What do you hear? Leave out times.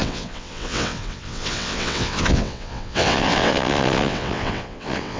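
Plastic silage cover being pulled off a silo.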